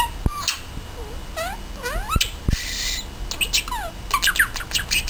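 Budgerigar chattering in quick rising chirps, clicks and squawky warbles, mimicking the Czech phrase "dej mi pusu" ("give me a kiss"), with a few sharp taps.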